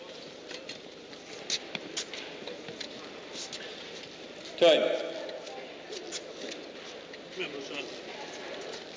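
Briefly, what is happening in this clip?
Indistinct background voices murmuring in a reverberant hall.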